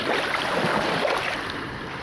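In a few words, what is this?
waves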